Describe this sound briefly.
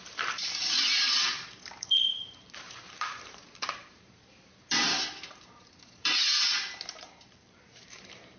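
Boiled crawfish and potatoes being scooped out of a stainless steel stockpot with a wire skimmer and dropped onto an aluminium sheet pan.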